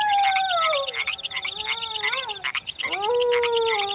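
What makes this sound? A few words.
wolf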